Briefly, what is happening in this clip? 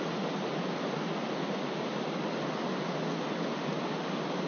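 Steady rushing of whitewater pouring over a rock ledge and through river rapids.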